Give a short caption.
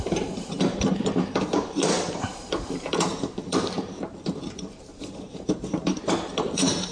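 Irregular clicks, taps and rubbing as a new V-belt is worked by hand around the pulleys of a John Deere Sabre 42-inch mower deck.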